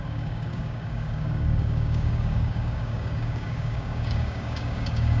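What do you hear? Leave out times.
Mahindra compact tractor's diesel engine running steadily as its front-loader bucket pushes a pile of dirt, growing louder as the tractor comes closer.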